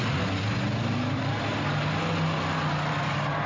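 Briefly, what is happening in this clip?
Several pickup truck engines running and revving in a demolition derby, their pitch rising and falling over a continuous loud din.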